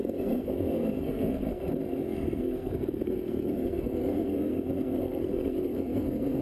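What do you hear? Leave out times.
Dirt bike engine running under load on a rocky trail, its revs rising and falling as the throttle is worked.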